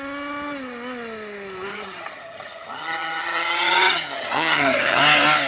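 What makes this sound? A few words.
RC car engine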